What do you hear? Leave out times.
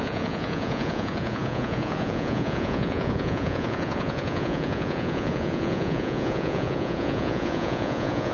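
Spanish Coast Guard rescue helicopter running, its rotor and engine making a loud, steady drone.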